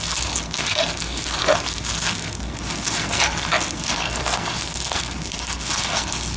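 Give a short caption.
Red chili-pepper brine for water kimchi being stirred in a stainless steel bowl, with faint sloshing.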